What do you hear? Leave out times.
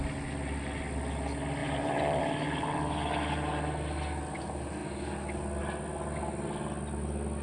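A steady, low mechanical drone, like a motor or engine running, holding one pitch throughout.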